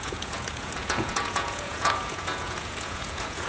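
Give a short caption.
Wood fire crackling.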